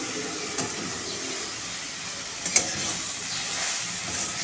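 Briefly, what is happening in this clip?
Spatula stirring and scraping fenugreek leaves and brinjal pieces around a metal kadai, over a light, steady sizzle of frying. Now and then the spatula clicks sharply against the pan.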